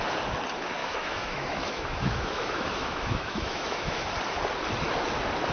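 Sea waves washing onto the shore, with wind noise on the microphone in irregular low gusts.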